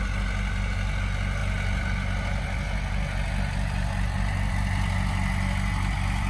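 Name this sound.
bulldozer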